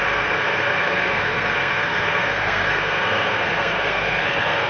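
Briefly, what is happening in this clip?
Handheld hair dryer running steadily: an even rush of blown air with a faint steady motor whine.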